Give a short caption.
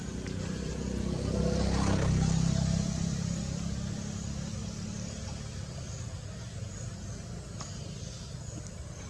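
A motor vehicle passing by.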